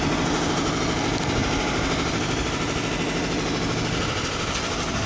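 Jackhammer hammering in a fast, steady run, breaking up brick and concrete in a building's demolition; it stops near the end.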